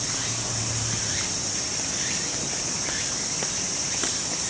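Steady high-pitched insect chirring, swelling and fading about once a second, with a few faint ticks.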